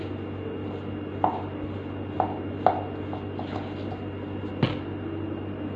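A spoon mixing a mashed boiled-potato filling in a ceramic bowl, with irregular sharp clicks as it knocks against the bowl, the loudest about five seconds in.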